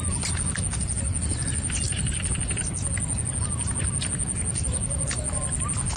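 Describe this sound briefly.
Puppies suckling at their mother's teats: scattered soft wet clicks and smacks over a low steady rumble.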